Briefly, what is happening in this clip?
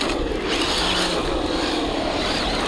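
Traxxas TRX-6 Mercedes 6x6 RC truck's electric motor whining, rising and falling in pitch with the throttle several times, over a rough rushing noise that swells and fades.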